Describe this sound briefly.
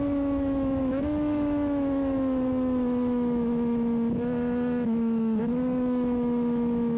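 Sport motorcycle engine running hard at high revs while riding, a steady high-pitched note that sags slowly in pitch, with a few brief dips and pick-ups as the throttle changes, over a low rushing noise.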